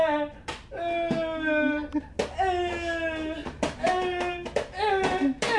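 A person's voice wailing long, drawn-out high notes without words, each one sliding down in pitch, with sharp hand slaps in the gaps between them.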